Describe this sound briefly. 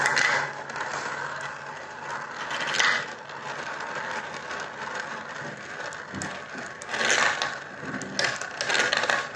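Glass marbles rolling and clattering through a plastic marble-run track.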